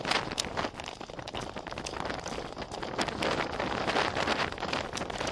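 Wind buffeting the microphone of a camera riding on a galloping horse, with a steady roar broken by many irregular knocks from the horse's hooves and gear.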